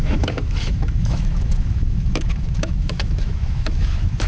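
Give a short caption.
Wind rumbling steadily on the microphone, with a scatter of small splashes and sloshes of water as a person in the water beside a kayak moves a paddle with an inflated paddle float.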